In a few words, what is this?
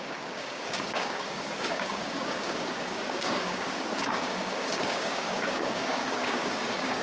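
footsteps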